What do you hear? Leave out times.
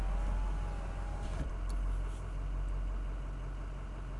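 Pickup truck engine idling steadily, heard from inside the cab as a low hum.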